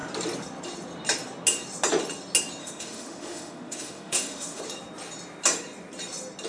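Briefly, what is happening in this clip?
A spatula stirring whole cloves in a stainless-steel kadhai, dry-roasting them. It makes irregular scraping and clicking against the metal pan, with the cloves rattling.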